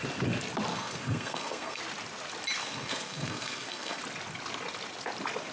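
Indistinct murmur of an outdoor crowd, with wind rumbling on the microphone and a few faint knocks in the first second or so.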